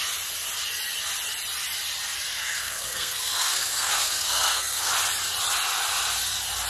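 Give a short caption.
POSEAG portable dog blow dryer running, blowing a steady hiss of air over a freshly bathed dog's wet coat.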